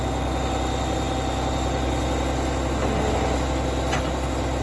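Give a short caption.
Caterpillar D6C crawler dozer's diesel engine running steadily while the machine is driven and turned.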